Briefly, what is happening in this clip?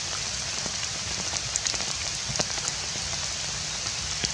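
Heavy rain falling steadily, a constant hiss broken by many scattered sharp taps of drops striking close by.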